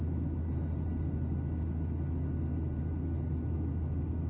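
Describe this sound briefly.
Cabin noise of a Boeing 737-8 MAX in its climb after takeoff: the CFM LEAP-1B turbofan engines and rushing airflow make a steady, loud low rumble, with a faint steady high whine over it.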